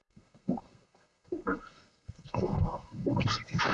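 A young girl's voice speaking faintly into a microphone over a video-call link: a few brief sounds at first, then steady talk through the second half.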